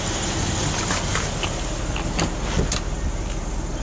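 Steady low rumble of a 2010 Jeep Wrangler's 3.8-litre V6 idling, heard from inside the cabin, with a few light knocks from the handheld camera near the middle.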